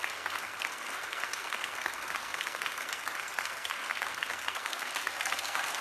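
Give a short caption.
Audience applauding steadily after a band piece ends, a dense even clapping.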